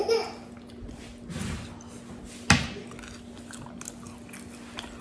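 A person chewing and biting into crisp homemade roti, with one sharp crunch about two and a half seconds in.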